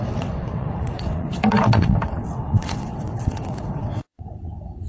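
A metal bottle cap and a small nut dropped into an empty plastic bucket: a sharp clatter about one and a half seconds in, then a few lighter clicks. A steady hiss lies under it, and the sound cuts off suddenly near the end.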